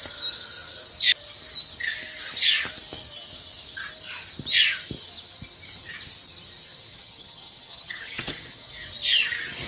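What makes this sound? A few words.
insects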